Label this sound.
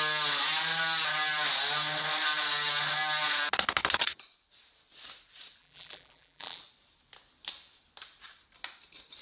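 power tool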